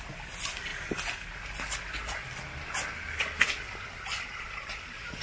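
Footsteps on a stone-paved path, a faint, irregular run of light clicks at walking pace, over a low steady rumble.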